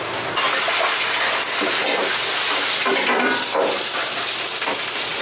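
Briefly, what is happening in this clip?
Fried rice being stir-fried in a wok: a steady sizzle with frequent sharp clanks and scrapes of the metal ladle against the pan.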